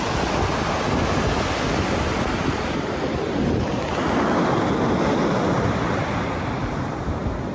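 Sea waves washing onto a pebble beach, a steady surf that swells to its loudest about halfway through.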